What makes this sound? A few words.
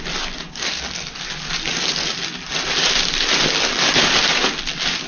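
plastic wrapping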